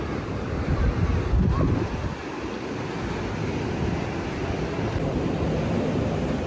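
Steady rushing of ocean surf and wind, with wind buffeting the microphone about half a second in.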